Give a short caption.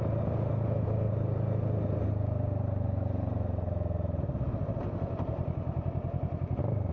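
Motorcycle engine running under way, heard from on the bike, its note holding steady and easing slowly lower.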